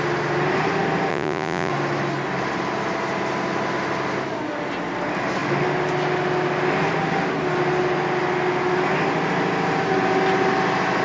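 Small harbour ferry's diesel engine running steadily, its note dipping briefly about four and a half seconds in and then settling at a slightly different pitch as the boat gets under way from the landing.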